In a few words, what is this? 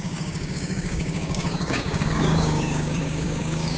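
engine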